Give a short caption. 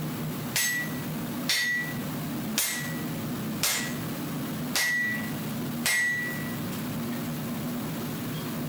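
Hammer blows on a glowing Damascus steel billet on the anvil as it is forged, each with a short ringing note.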